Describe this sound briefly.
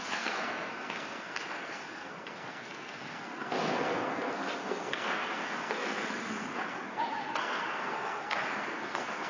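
Ice hockey play close to the rink boards: repeated thuds and slams of pucks and bodies against the boards, over a continuous scrape of skates on the ice, with players' voices calling out now and then.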